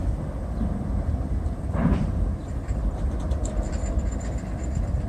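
Norfolk Southern mixed freight train rolling across a steel railroad bridge: a steady low rumble, with a single clunk about two seconds in and a faint thin high squeal in the middle.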